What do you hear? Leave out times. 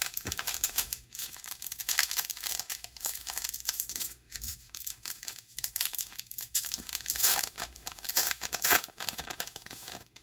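The plastic wrapper of a 2020 Bowman baseball card pack is torn open and crinkled by hand.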